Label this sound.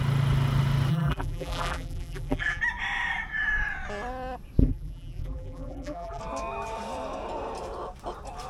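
chickens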